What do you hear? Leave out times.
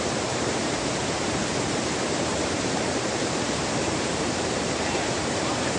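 A shallow rocky stream pouring over small cascades between boulders: steady, unbroken rushing water.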